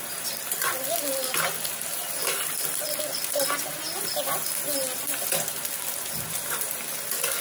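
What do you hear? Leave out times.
A perforated steel spatula clinking and scraping against a metal pan as sliced okra and onions are stirred, faint.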